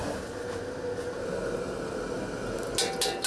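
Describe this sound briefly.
Chinese restaurant wok station: a steady roar with water running from a tap.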